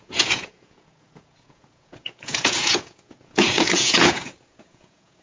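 A shrink-wrapped vinyl record jacket being handled and turned over against a cardboard mailer box: three brief rustles of plastic and card, the last two close together and the last the longest.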